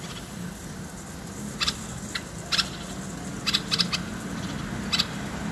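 Common bulbul calling: a handful of short, sharp notes from about one and a half seconds in, over a steady low background hum.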